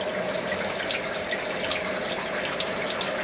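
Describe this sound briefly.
Water running steadily from a faucet into a sink.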